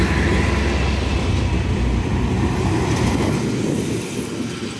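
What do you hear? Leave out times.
Train of yellow track maintenance machines, including a Plasser & Theurer 09-3X tamping machine, passing close by: a heavy low rumble with the noise of wheels on the rails.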